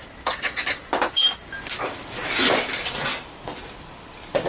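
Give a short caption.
A small wooden-bodied hand plane being handled and set: wood knocking and scraping on wood, with a few sharp metallic taps that ring.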